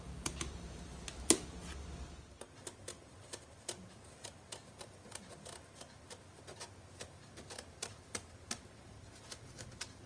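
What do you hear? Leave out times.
Paring knife cutting strips of skin off a raw aubergine: faint, irregular crisp clicks and snicks as the blade bites through the skin.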